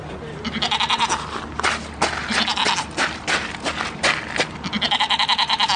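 A goat bleats twice: a short, quavering bleat about half a second in and a longer one near the end. In between come crunching footsteps on gravel and mud.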